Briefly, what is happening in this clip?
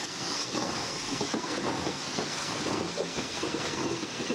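AT&SF 3751, a 4-8-4 steam locomotive, passing slowly with steam hissing.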